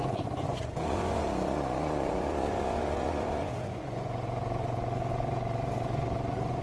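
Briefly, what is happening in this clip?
Motorcycle engine running under way.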